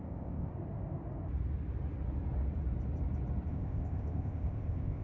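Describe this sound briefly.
Steady rumble of an airliner cabin in flight, jet engine and airflow noise, with a faint steady whine in the first part.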